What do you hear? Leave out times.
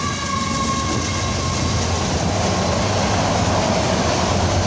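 A freight locomotive's horn sounds one long blast as the train approaches.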